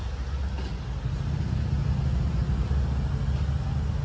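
Wind buffeting the phone's microphone: an uneven, gusting low rumble.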